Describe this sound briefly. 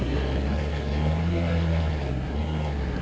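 Motorcycle engine running while being ridden over a dirt track.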